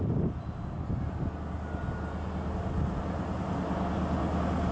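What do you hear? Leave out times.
Class 43 HST power car's diesel engine running with a steady low drone as the train comes slowly towards the crossing, growing slightly louder.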